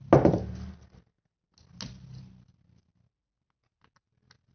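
Handling knocks on a tabletop as a small plastic cup of slime is handled and set down: a sharp knock, the loudest, then a smaller one about a second and a half later, and a few faint clicks near the end.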